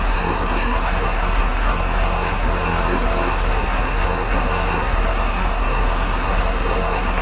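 Allis-Chalmers 7045 tractor's six-cylinder diesel engine idling, a steady low drone that holds even throughout.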